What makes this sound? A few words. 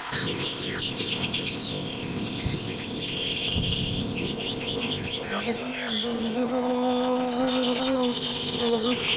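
birds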